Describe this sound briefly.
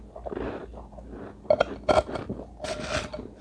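Close-up chewing and crunching of mouthfuls of shaved ice.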